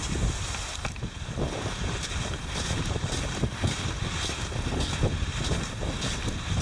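Wind noise on the microphone over the hiss of cross-country skis gliding on groomed snow, with scattered light clicks and scrapes.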